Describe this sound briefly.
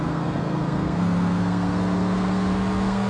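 Classic Chevrolet Impala's engine running steadily, its pitch stepping up and down a few times.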